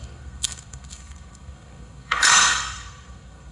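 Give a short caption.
Thick orange slime poured from a small plastic cup onto clear slime in a glass bowl: quiet sticky squishing.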